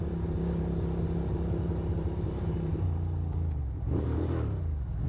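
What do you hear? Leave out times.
2006 Ducati Monster 620's air-cooled L-twin engine running at low speed in town traffic.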